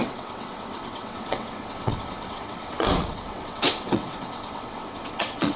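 Sheet-metal repair patch being handled and fitted against a car's rear wheel arch: about nine scattered metal knocks and clanks, the loudest a little past halfway with a short ring after it.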